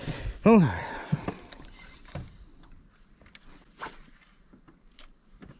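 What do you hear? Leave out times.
Fishing tackle handled in a small metal-decked boat.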